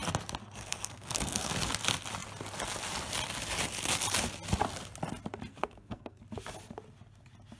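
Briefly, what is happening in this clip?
Plastic mailer bag being torn open and its bubble-wrapped contents pulled out, plastic crinkling and crackling.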